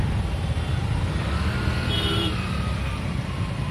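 Road traffic crossing a bridge: a steady low vehicle rumble, with a short beep a little past halfway and a slowly falling whine near the end.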